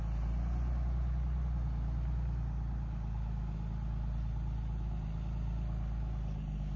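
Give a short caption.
Heavy diesel engine of earthmoving equipment running steadily with a deep low hum.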